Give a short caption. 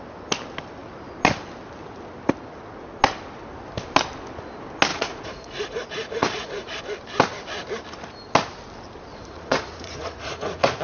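Hatchet chopping the branches of a dead, dry conifer.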